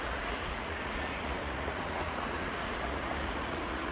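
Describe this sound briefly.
Steady rumble and hiss of traffic crossing a road and tram bridge.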